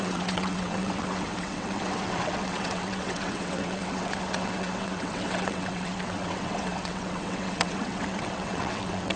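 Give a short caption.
A steady low hum, like a motor running, over a continuous wash of water noise from the sea surface, with a few sharp ticks scattered through.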